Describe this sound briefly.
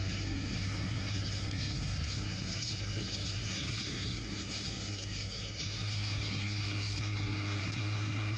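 Solis 60 HP tractor's diesel engine running steadily under load while pulling a rotary hay rake.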